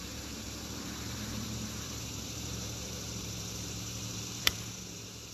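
A golf club striking a ball off the tee: one sharp crack about four and a half seconds in, over a faint steady hum and hiss.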